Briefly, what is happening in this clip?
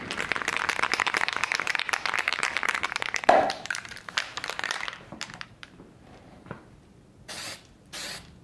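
CerMark laser-marking aerosol can spraying onto glass.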